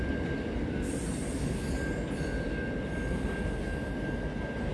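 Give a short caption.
Double-stacked container wagons of a freight train rolling past steadily, with a dense rumble and irregular clicks from the wheels. A thin, high wheel squeal comes and goes over the rumble.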